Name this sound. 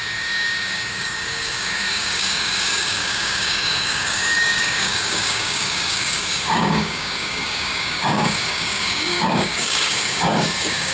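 steam locomotive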